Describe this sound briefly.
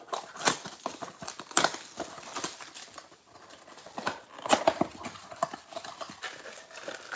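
A cardboard trading-card blaster box being torn open by hand: short tearing, rustling and crinkling of cardboard and foil card packs.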